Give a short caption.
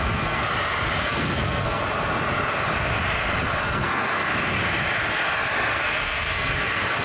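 Jet airliner's turbofan engines running at idle after pushback, before taxiing.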